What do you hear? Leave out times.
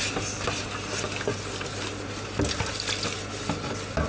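A cloth scrubbing a plastic bowl in soapy bleach water in a stainless steel sink, with wet squishing and sloshing, over a steady low hum.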